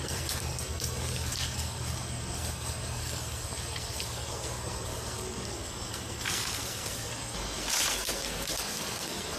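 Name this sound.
brush rustling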